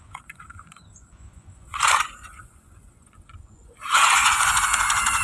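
Small plastic toy construction vehicle pushed by hand over dirt and grass: a short scrape about two seconds in, then its wheels and gears whirring from about four seconds in.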